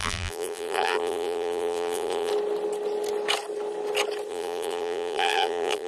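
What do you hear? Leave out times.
Gloved hand sloshing and handling plastic keyboard membrane sheets in a glass baking dish of liquid.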